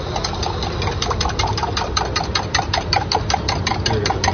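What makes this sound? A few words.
egg cooking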